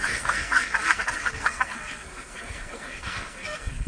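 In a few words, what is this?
duck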